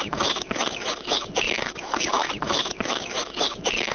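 A person chewing crunchy shredded green papaya salad: a run of moist crunches, about two to three a second.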